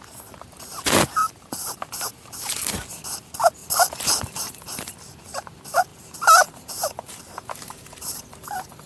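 Rabbits eating vegetables and fruit from a feeding tray: scattered crunching and gnawing clicks, with a few short squeaky chirps, the loudest about six and a half seconds in.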